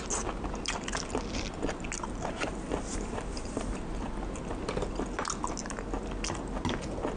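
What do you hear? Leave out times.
Close-miked chewing and biting by a person eating a mouthful of raw shrimp and spicy papaya salad, with irregular wet crunches and mouth clicks throughout.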